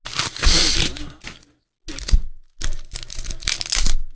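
Paper envelope being torn open and a clear plastic card sleeve crinkling as it is handled, in several short rustling bursts with silent gaps between them.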